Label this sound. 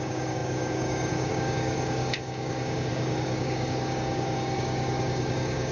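lathe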